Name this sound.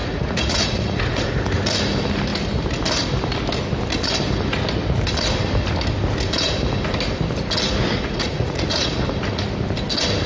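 footsteps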